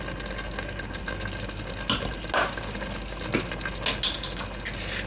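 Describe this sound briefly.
A few light clicks and taps at a pot of chili on the stove, over a faint steady background, as more paprika is added.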